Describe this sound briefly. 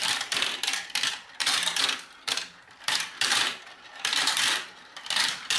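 Glass marbles rolling and clicking down the plastic tubes and curved chutes of a Galt Marble Run, a rapid rattling clatter. Three runs.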